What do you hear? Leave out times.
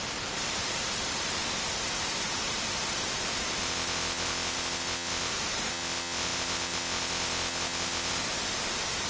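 A steady, high-pitched pure sine tone at 11,367 Hz, held at one constant pitch and level: a test tone for checking speakers and headphones, also played to shake water and dust out of a phone speaker.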